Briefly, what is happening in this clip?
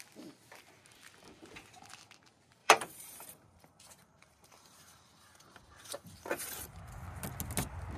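Scattered small clicks and rustles of hands handling and fitting an LED light strip and its wiring at a truck's metal mesh grille.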